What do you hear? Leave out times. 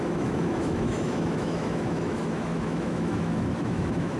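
Electric commuter trains in the station: a steady, loud running noise with a low hum and no sharp strikes.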